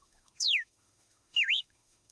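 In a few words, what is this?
cardinal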